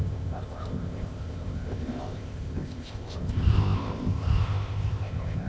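Rally car engine revving, its pitch climbing again and again as it accelerates through the gears, getting louder about three and a half seconds in, with spectators talking.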